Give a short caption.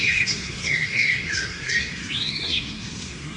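Birds chirping and singing.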